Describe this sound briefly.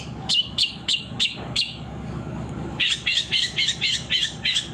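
Long-tailed shrike (cendet) singing a rapid, continuous chatter of sharp chirps, mimicking the squabbling calls of fighting tree sparrows.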